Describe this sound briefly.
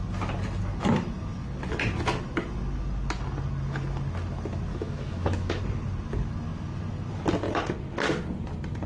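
Hands handling a hard plastic packaging tray and a neckband Bluetooth earphone.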